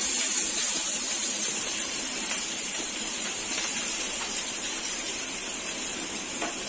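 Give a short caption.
Chopped onion frying in hot oil in a nonstick pan with garlic, ginger and green chilli: a steady sizzle.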